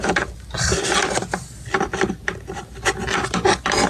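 Small plastic toy figures and props being handled and moved on a hard surface: scattered clicks and taps, with a patch of rubbing about a second in.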